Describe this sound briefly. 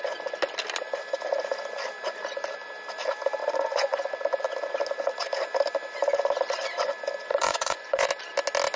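Hand work with plaster of Paris on a tiled bathroom floor: quick scrapes and taps of a putty knife spreading plaster around a toilet flange, with sharper knocks now and then as the toilet bowl is set down into it.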